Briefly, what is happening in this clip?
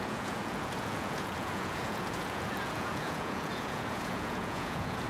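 Outboard-powered motorboats cruising past at low speed: a steady engine drone mixed with water washing off the hulls and wakes.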